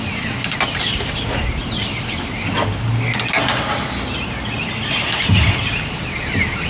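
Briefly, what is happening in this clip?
Scattered metallic clicks and clinks of a ratchet wrench turning a stud extractor on a seized, heated stud.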